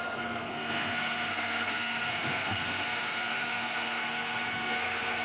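Electric-motor trailer concrete pump running steadily while being fed concrete, a continuous machine drone with a constant high whine over it.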